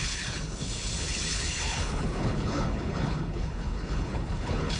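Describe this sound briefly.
Coal hopper freight train's wagons rolling past close by, a steady heavy rumble and clatter of wheels on rail.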